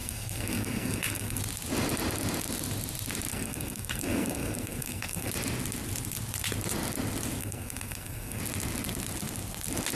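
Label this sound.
crackling noise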